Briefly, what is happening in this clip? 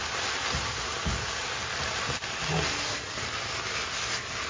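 Chicken, ginger, wood ear mushrooms and onion sizzling in a hot wok over high heat while the wok is shaken and tossed.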